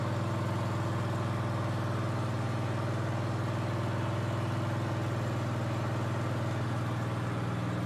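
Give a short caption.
Generac 10,000-watt generator's 19 hp overhead-valve engine running steadily after its carburettor has been cleaned.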